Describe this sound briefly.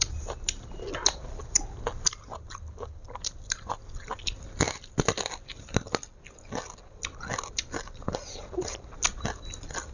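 Close-miked eating: chewing and biting food, with many short crunches and mouth clicks.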